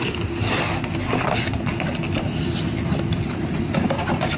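Cardboard product box being handled and its end flap pulled open: faint, scattered taps and rustles of cardboard.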